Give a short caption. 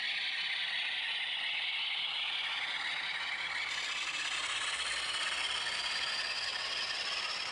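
OO gauge model Class 47 diesel locomotive with a DCC sound decoder, hauling a rake of coaches along the track: steady mechanical clatter and rattle of the wheels and drive on the rails.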